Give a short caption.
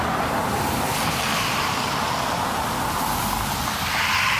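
Car tyres hissing past on a wet, snowy road.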